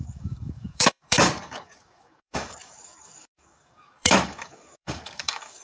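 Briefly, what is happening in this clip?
Pistol crossbow bolts fired into an LCD television.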